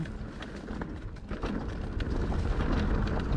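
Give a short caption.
Mountain bike descending a rough dirt singletrack without its chain: tyres rolling and crunching over dirt, with scattered knocks and rattles from the bike and low wind buffeting on the handlebar camera's microphone. Tall grass brushes against the bike along the trail edge.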